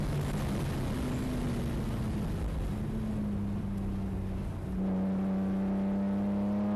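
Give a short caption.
BMW E46 M3's 3.2-litre S54 inline-six at full throttle, heard from inside the cabin.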